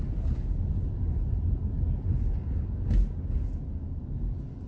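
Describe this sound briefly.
Car cabin noise while driving on a wet road: a steady low rumble of engine and tyres, with scattered clicks and knocks.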